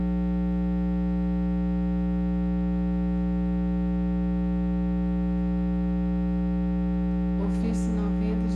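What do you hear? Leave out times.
Loud, steady electrical mains hum with a stack of overtones in the microphone sound system.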